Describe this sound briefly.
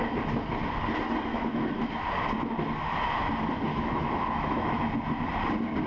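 Chu-kuang Express passenger train running at speed, heard from on board: steady wheel-and-rail rolling noise with faint clicks.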